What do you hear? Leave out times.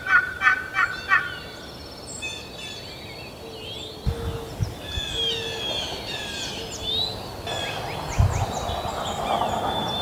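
Wild turkey calling.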